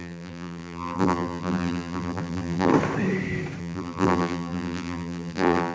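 Tennis rally: a racquet strikes the ball about every one and a half seconds, five sharp hits in all.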